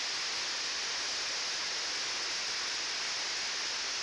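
Steady, loud rushing of a river in flood, its brown water churning over the bed beside the road.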